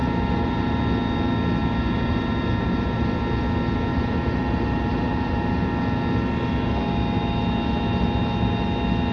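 Helicopter in flight heard from inside its cabin: a loud, steady drone of rotor and engine noise with several steady whining tones over it.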